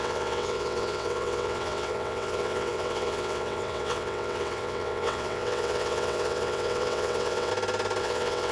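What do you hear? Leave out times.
Super 8 film projector running: the steady mechanical whirr and clatter of its motor and film transport.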